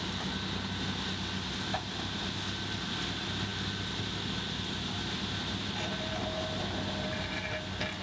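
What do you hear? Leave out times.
Steady drone of heavy diesel demolition machinery: a Komatsu PC350 excavator working alongside an engine-driven water-spray dust cannon, with a steady high hiss over the engine note. Three brief knocks.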